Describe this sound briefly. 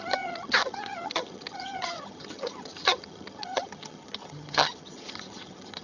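Newborn pug puppies squeaking and whimpering while nursing.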